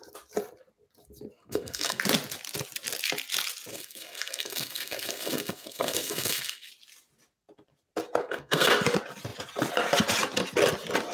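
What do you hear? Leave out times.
Foil trading-card packs and a cardboard hanger box being torn open by hand, with the foil wrappers crinkling. The tearing comes in several bursts separated by short pauses.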